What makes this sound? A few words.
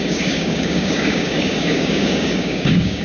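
room noise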